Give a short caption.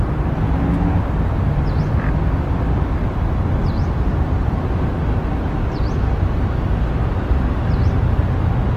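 Steady low rumble of a small utility vehicle's engine working across a grass pitch.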